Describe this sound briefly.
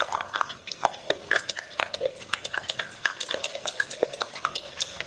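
Fingers squeezing, stirring and scooping wet clay paste in a glass bowl right at the microphone: a dense, continuous run of small wet squelches and clicks.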